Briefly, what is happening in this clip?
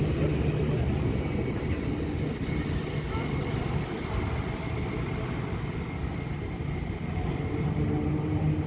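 Vintage red single-deck electric train (the heritage F1 set) approaching and passing close by.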